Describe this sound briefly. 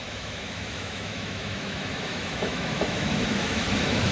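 Northern Class 156 two-car diesel multiple unit pulling out of the station and passing close by, its diesel engines and wheels on the rails growing steadily louder as it nears.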